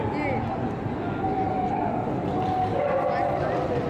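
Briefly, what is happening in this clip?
Dogs barking and yipping over the chatter of a crowd.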